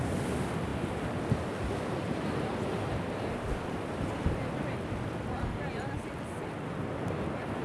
Rotsidans naturreservat, by the seaside
In the very last of august a sonic picture of this stony beach in the nature reserve of Rotsidan is taken. One of this summers last (?) bumblebees is flying by as the rain is starting to drop on the zoom recorder. Some talks by two students under an umbrella is to be heard around 10 meters away with the seawaves surrounding another 30 meters away. Mobile-camera photoclicks and annoying mobile radiowaves interference in the ending.
Sweden